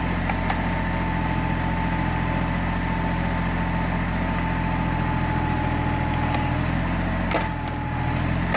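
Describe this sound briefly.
Tractor engine running steadily while powering a John Deere 7 backhoe attachment, with a steady high whine over the engine note.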